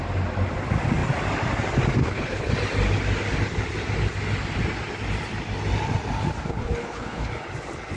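Car moving slowly along a road: a steady low rumble from the engine and tyres, with some wind noise on the microphone.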